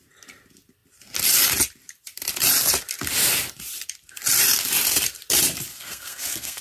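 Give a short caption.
Packaging being torn open by hand: several separate rips and rustles with short pauses between them.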